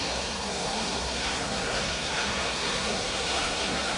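Sandblasting cabinet's blast gun running with a steady, unbroken hiss as abrasive is blasted at heat-treated parts, stripping off the heat-treatment scale.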